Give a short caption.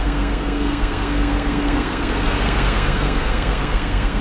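Street traffic.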